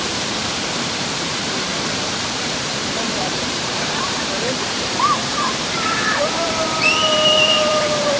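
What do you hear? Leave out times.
Waterfall rushing steadily over rocks into a pool.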